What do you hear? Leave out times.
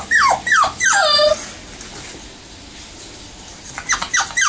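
Bulloxer puppy, a bulldog–boxer cross, whining: short high whimpers that each fall in pitch, coming in several bursts with pauses between.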